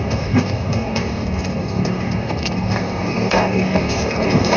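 Keys on a carabiner key ring jingling and clicking against the ignition and steering column as hands work beside them, with scattered small clicks and a sharper click about three and a half seconds in. A steady low hum runs underneath.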